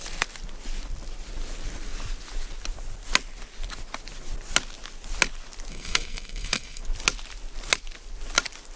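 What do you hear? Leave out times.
Fixed-blade bushcraft knife chopping into a beech log.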